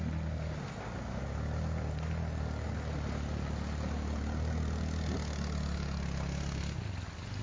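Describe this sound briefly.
Quad bike (ATV) engines running and revving through the water, the pitch rising and falling as the throttle is worked.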